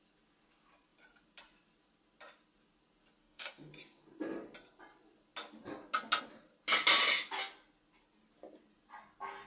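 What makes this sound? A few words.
kitchen utensils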